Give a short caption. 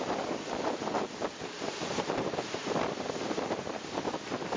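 Wind buffeting the microphone of a motorboat under way, over a steady rush and splash of water along the hull.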